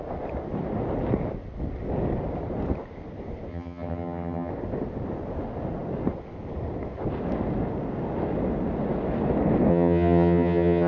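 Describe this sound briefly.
Wind rushing over a helmet camera's microphone as a skier runs downhill, mixed with skis running over snow.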